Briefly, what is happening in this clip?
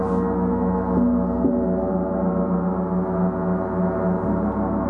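A gong played as a steady, dense wash of many overlapping ringing tones that swell gently.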